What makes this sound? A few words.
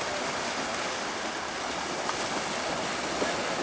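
splashing water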